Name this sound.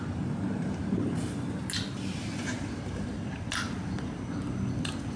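spoon on glass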